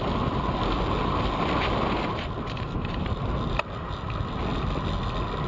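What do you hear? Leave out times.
Wind buffeting the microphone of a camera on a road bike moving fast along an asphalt path, with the bike's rolling noise beneath.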